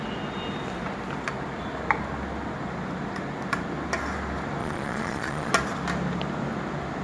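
White plastic spoon spreading thick cream in a stainless steel bowl: scattered sharp clicks and taps of the spoon against the metal, the loudest a little before six seconds in, over a steady low hiss.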